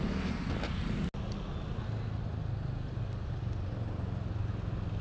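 Road traffic: motor vehicle engines running with a steady low rumble, the sound cutting out for an instant a little over a second in.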